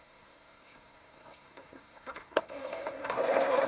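Singer electric sewing machine, set on a large stitch, starting up about two and a half seconds in after a sharp click and then running steadily as it stitches cotton fabric. Before it, only faint handling clicks.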